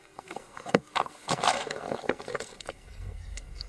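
Carp bait (boilies and pellets) being handled in a bucket: irregular clicks, knocks and a short scrape, with a low rumble starting about three seconds in.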